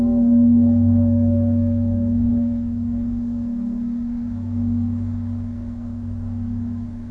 Bruxelles, Belgique - Brussels big bell
The Brussels big bell, called Salvator.
This is a 1638 bell made by the bellfounder Peeter Vanden Gheyn.
The ringing system is very old. Renovating it would be a must.
We ringed Salvator manually the 11/11/11 at 11h11.
Thanks to Thibaut Boudart welcoming us !
Bruxelles, Belgium, 11 November 2011, ~11:00